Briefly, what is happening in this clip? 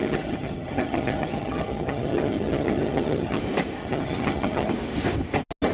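White Pass & Yukon Route passenger train running on its narrow-gauge track, heard from aboard: steady rumble with wheels clacking over rail joints. The sound is made of several clips cut together.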